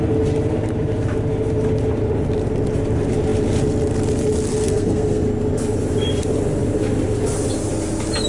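Inside a LiAZ-4292 city bus under way: steady engine and drivetrain rumble with a whine held at one pitch. Short hisses come about five and a half seconds in and again near the end.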